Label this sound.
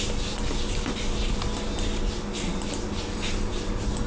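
computer mouse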